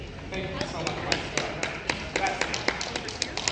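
Fencing foil blades clicking against each other in a quick exchange: light, irregular metallic contacts, several a second, with a heavy low thump just before the end.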